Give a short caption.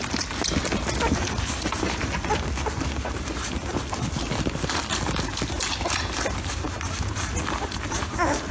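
About two-week-old Samoyed puppies nursing.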